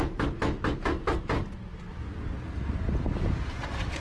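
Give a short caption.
Rapid knocking on a corrugated sheet-metal gate.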